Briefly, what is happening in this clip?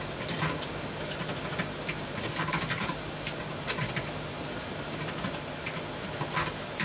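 Typing on a compact Bluetooth computer keyboard: faint key clicks coming in irregular bursts with short pauses between them.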